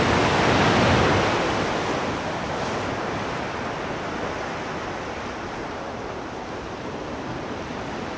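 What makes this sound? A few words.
ocean waves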